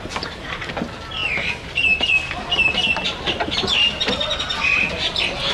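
A bird chirping a quick series of short, high notes for a few seconds, over outdoor background noise with scattered faint clicks.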